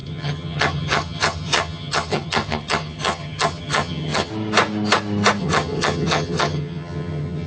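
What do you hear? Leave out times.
Hand hammer striking metal.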